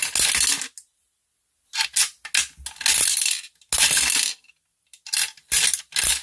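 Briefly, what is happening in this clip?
Metal crank of a toy gumball machine being turned with a run of sharp clicks, and gumballs rattling down and clattering out of the chute.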